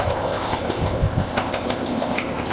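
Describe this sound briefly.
Small plastic wheels of a child's bicycle with training wheels rolling and rattling over a concrete car-park floor, a steady rumble.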